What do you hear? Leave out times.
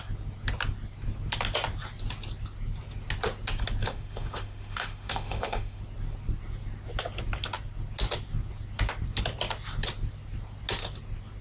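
Typing on a computer keyboard: irregular keystrokes, some in quick runs, with short pauses between.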